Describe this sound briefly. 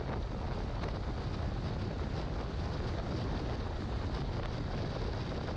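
Wind rushing over a handlebar-mounted camera's microphone while a Piaggio MP3 Yourban 300 three-wheeled scooter rides at speed: a steady, loud rush heavy in the low end.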